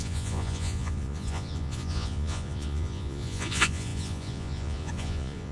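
Footsteps crunching on dry leaves and dirt, with irregular small crackles over a steady low rumble and one sharp click about three and a half seconds in.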